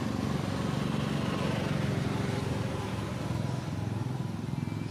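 An engine running with a steady low hum, growing louder about one and a half seconds in and then easing off.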